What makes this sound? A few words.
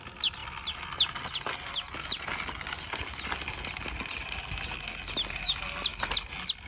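chick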